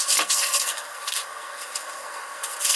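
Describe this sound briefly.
Napa cabbage leaves being peeled off the head by hand: several short, crisp crackles and snaps.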